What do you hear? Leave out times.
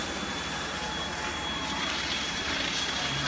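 Steady rumble of vehicle engines running.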